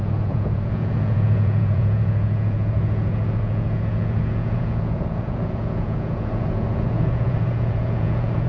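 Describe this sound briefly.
Inside a truck's cabin while driving on a wet highway: a loud, steady low drone of engine and tyre noise over a haze of road noise.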